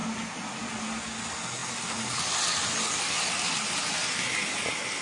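Hornby OO-gauge model train running on the layout's track: a steady low motor hum, with the whir of wheels on the rails growing louder about two and a half seconds in as the wagons pass close by, then easing off.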